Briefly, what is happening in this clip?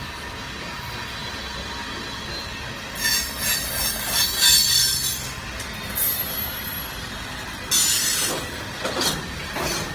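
Freight train cars rolling past on the track with a steady low rumble.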